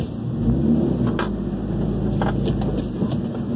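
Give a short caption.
A truck engine heard from inside the cab as the truck rolls slowly along a dirt trail. Its low rumble swells and eases several times, with scattered sharp knocks and rattles from the cab.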